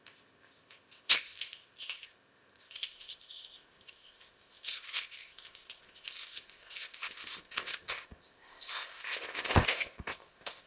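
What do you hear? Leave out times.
Paper rustling and crinkling in irregular short bursts as notebook pages are turned and paper foldable flaps are lifted and folded, with a few sharper clicks.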